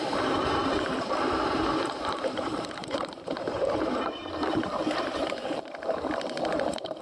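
Cyclocross bike ridden hard off-road: the tyres rumble over rough ground while the chain and frame rattle with a steady run of clicks and knocks.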